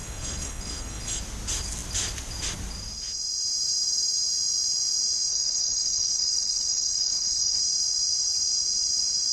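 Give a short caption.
Wildlife field recording from a camera trap.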